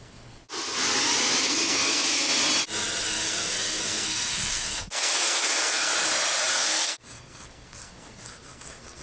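Corded handheld power sander running on plywood, a loud steady rasping hiss from about half a second in that breaks off abruptly twice. Near the end it drops to quieter, irregular scratching.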